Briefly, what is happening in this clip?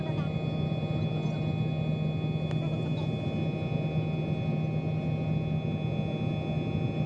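Jet airliner engines heard from inside the cabin during the climb after takeoff: a loud, steady engine sound with a whine of several steady high tones over a strong low hum.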